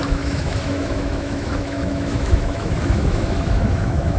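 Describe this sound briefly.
Sailboat under way: wind buffeting the microphone over a steady low engine drone, with water washing along the hull.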